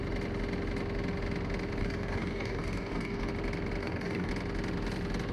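1978 Bedford TK lorry's engine idling steadily.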